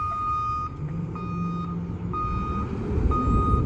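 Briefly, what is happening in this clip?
Rear-loader garbage truck backing up.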